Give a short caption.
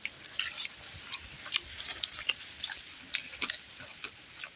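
Close-up chewing of a mouthful of rice, saag and dal eaten by hand: a string of small wet mouth clicks.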